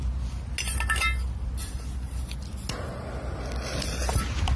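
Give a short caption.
Handling noises as a firecracker is set on soil and a metal bowl and jet lighter are handled.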